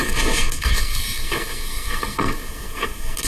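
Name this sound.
computer clicks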